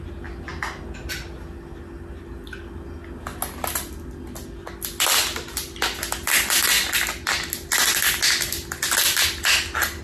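Kitchen scissors snipping and cracking through the shell of a boiled lobster tail. A few scattered clicks come first, then a dense run of sharp cracks and snips from about halfway through.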